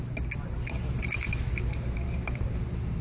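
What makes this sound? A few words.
wrench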